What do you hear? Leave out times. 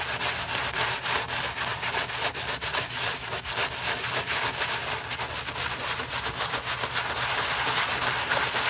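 A stiff-bristled brush with a wooden handle scrubbing lathered cleaner into a white leather sneaker in rapid back-and-forth strokes.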